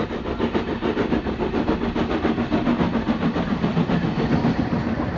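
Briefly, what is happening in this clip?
Lambton tank no.29, an 0-6-2 steam tank locomotive, working a train past at close range, with clicks from the wheels on the track.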